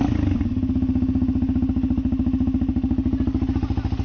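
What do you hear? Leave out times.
Suzuki sport ATV engine running as the quad is ridden, its pitch rising and falling with the throttle.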